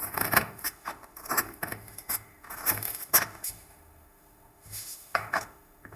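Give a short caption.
Small metal hand tools working on an old lighter's metal parts against a wooden bench: scattered clicks, taps and scrapes.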